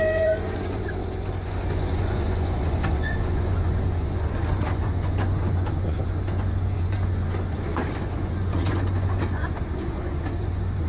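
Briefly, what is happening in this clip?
Miniature ride-on park train, its locomotive dressed as Thomas the Tank Engine, running by with a steady low hum.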